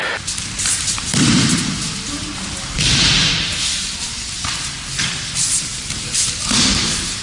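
Three heavy thuds of aikido partners being thrown and landing on the tatami mats: one about one and a half seconds in, the loudest at about three seconds, and one near the end, each echoing in the large hall.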